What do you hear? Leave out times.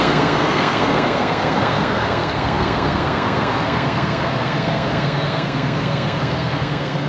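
Street traffic on a city avenue.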